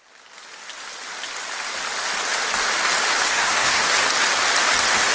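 Concert-hall audience applauding, fading up from silence over the first few seconds, then steady.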